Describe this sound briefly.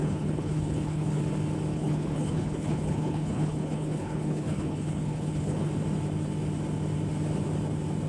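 A motorboat's engine running steadily at cruising speed, an even hum with a rushing hiss over it.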